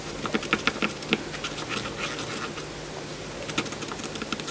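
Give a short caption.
Cotton swab scrubbing inside an open push-button switch housing on a circuit board, making a run of faint, irregular little clicks and scratches as the tip works the switch contacts clean with DeoxIT contact cleaner.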